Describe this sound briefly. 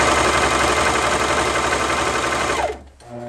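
Brother Airflow 3000 serger sewing and trimming a fabric scrap at speed, its motor and mechanism running with a steady whine.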